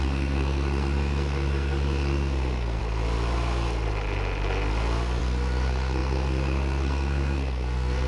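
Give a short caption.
Paramotor engine running loud and close behind the pilot in flight.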